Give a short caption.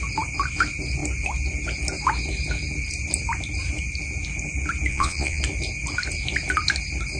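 Water dripping and trickling into a plastic basin full of water: a continual run of quick, irregular plinks and small splashes. A steady high-pitched tone runs underneath.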